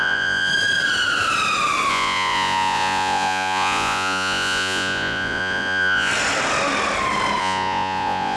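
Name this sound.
siren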